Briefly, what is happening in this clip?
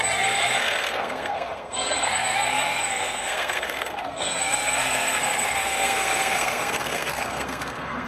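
Radio-controlled model aeroplane's motor and propeller whining, the pitch swinging up and down as the throttle is worked.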